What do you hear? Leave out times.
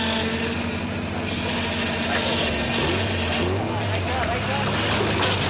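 A 4x4 engine idling steadily.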